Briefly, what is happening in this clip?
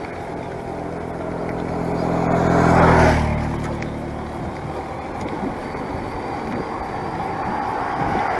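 Wind and road noise on a handlebar-mounted camera while riding a bicycle.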